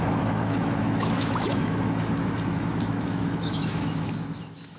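A motor running with a steady low hum, fading away near the end, with small birds chirping over it.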